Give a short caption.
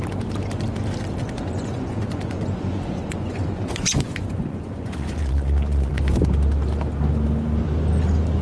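American robins bathing in shallow water, splashing and fluttering their wings in short spells several times.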